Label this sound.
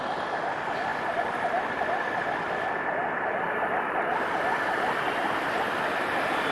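siren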